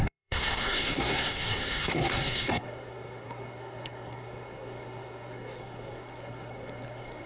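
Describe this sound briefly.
Kitchen tap water running into a sink in two spells.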